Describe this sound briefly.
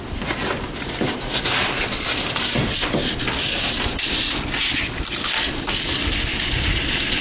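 Fine 2000-grit wet/dry sandpaper on a backer rubbed by hand over the edge of a granite countertop, smoothing a filled chip.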